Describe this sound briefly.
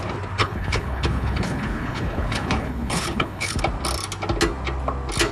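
Hand ratchet clicking in repeated quick runs as a nut and bolt are tightened to fasten a small backup alarm under a car's rear bumper.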